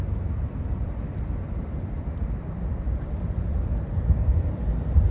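Low, steady rumble of wind on the microphone mixed with road-vehicle engines, with an engine hum growing louder near the end.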